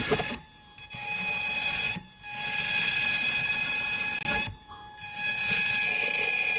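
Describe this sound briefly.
A small handheld electric rotary grinder wet-grinding a window into a jade boulder.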